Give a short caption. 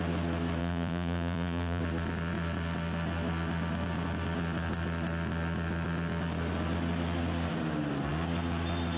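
Small-displacement supermoto motorcycle engines revving inside an underground car park.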